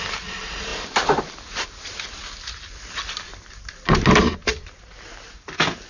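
A few knocks and thuds: one about a second in, the loudest about four seconds in, and a short sharp knock near the end.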